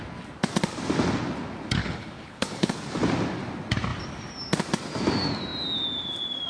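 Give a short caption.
Aerial firework shells bursting overhead in a long series, each boom echoing.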